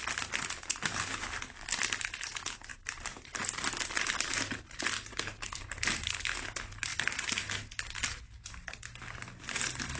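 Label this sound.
snack bag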